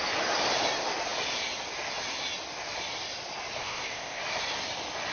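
SBB Re 460 electric locomotive and its double-deck passenger coaches passing close at speed: a loud rush of wheel and air noise, loudest about a second in as the locomotive goes by, then steady with a faint regular beat of the wheelsets. It falls off sharply near the end as the last coach passes.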